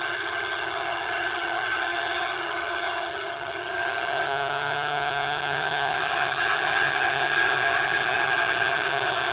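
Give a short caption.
Electric motors and ducted fans of a radio-controlled tricopter hovering close overhead: a steady multi-tone whine whose pitches waver slightly as the motors adjust thrust.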